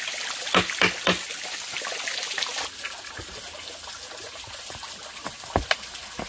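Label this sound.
hammer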